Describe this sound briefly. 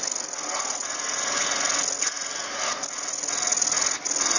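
Small hand file rasping along the edge of a brass hammer head held in a vise.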